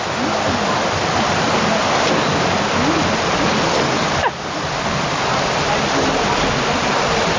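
Alpine coaster sled running down its steel track: a steady rushing noise of the wheels on the rails and the ride's motion, dipping briefly about halfway through.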